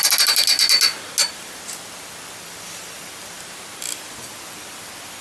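Socket ratchet wrench clicking quickly, about a dozen clicks a second, as it runs a nut down a carriage bolt; the run lasts about a second, with one more click shortly after.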